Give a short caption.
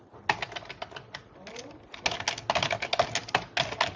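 Typing on a computer keyboard in several quick bursts of rapid key clicks, with short pauses between them.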